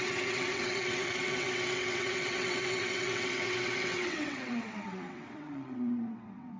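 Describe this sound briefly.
BKM 4 clarinet reed profiling machine running, its sanding wheel spinning while the attached vacuum cleaner draws off the cane dust: a loud, steady whir with a held hum.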